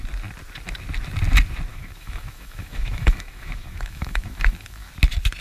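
Horse cantering on a sand arena heard through the rider's body-worn camera: irregular thudding of hoofbeats and jolts of the camera, with two heavy thumps about one and a half and three seconds in.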